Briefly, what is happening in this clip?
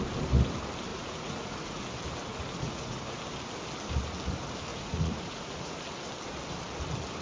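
Steady hiss of rain falling.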